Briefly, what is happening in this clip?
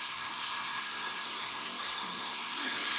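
Hair dryer running steadily, blowing warm air to dry a Persian cat's coat after its bath, with a constant whine over the rush of air.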